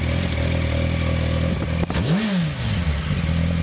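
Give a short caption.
Yamaha YZF-R1's inline-four engine idling steadily through its twin under-seat mufflers.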